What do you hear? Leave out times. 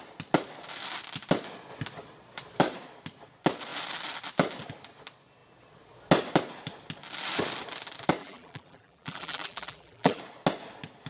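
Fireworks display.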